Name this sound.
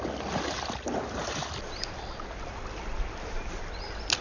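wading footsteps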